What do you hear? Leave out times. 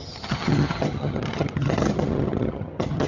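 Aerial fireworks going off in quick succession, bang after bang.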